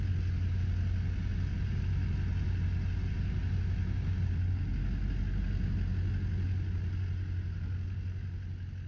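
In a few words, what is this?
diesel engine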